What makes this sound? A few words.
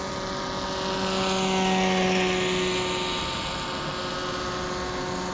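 RC airplane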